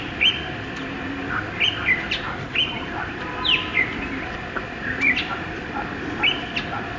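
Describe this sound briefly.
Wild birds calling.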